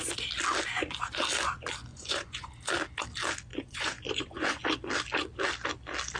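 Close-miked chewing of crispy fried chicken, the coating crunching in a fast, regular run of about four crunches a second.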